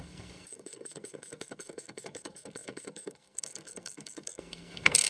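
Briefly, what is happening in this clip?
Ratchet wrench tightening the steering wheel nut onto a Ford Bronco steering column shaft.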